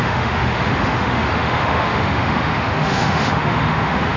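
Steady rumble of road traffic, with a short hiss about three seconds in.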